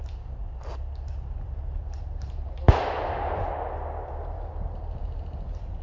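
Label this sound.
grenade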